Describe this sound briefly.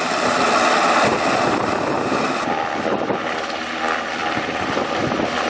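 TUSAŞ T-70 firefighting helicopter, a twin-turboshaft Black Hawk derivative, flying with its main rotor and turbines running in a steady, loud wash.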